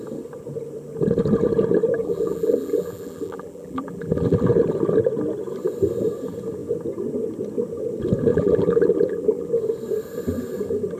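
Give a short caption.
A scuba diver breathing through a regulator underwater.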